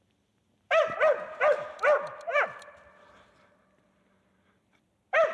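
A mountain cur mix dog barking treed at a raccoon up a tree. There is a quick run of five sharp barks, a gap of a couple of seconds, then another fast run of barks starting near the end.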